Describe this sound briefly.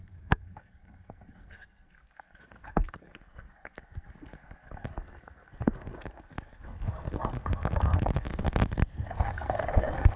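Underwater noise picked up by a camera in its waterproof housing during a freedive. A few faint clicks and knocks come first.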